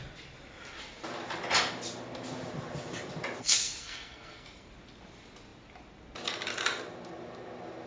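Plastic soda bottle handled and its cap twisted open, with a sharp hiss of escaping carbonation about three and a half seconds in. There are shorter rustling scrapes before it and another near the end, over a low steady room hum.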